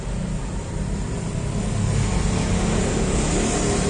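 A manual lathe running steadily, a low hum under a noisy whirr that grows slightly louder.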